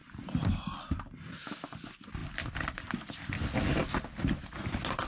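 Shell of a large cooked lobster being cracked and pulled apart by gloved hands: a string of sharp cracks and crackling at irregular intervals, with rustling handling noise between them.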